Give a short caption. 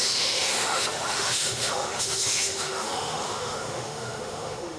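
Vacuum cleaner with a nozzle sucking chips and debris out of a milling machine table's T-slots: a steady rushing hiss over a faint motor whine.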